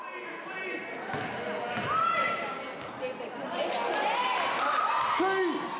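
Live court sound of a basketball game in a school gymnasium: a basketball dribbled on the hardwood floor, with players and spectators calling out over it.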